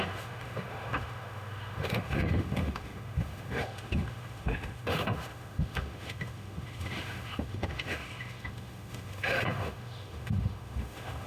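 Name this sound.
roof tiles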